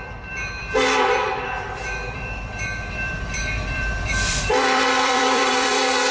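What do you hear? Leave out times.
Norfolk Southern SD70ACe No. 1070's air horn sounding the grade-crossing signal as it approaches: long, long, short, long. A crossing bell rings in the gaps, and the rumble of the oncoming locomotive builds through the last blast.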